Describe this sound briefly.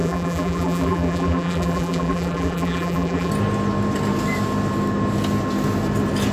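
Class 399 tram-train (Stadler Citylink) running, heard from inside the driver's cab: a steady hum with several fixed tones over the rumble of the wheels on the track, with scattered short clicks.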